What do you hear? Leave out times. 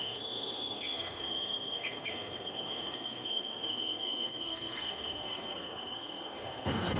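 Steady high-pitched insect drone with a few brief faint bird chirps.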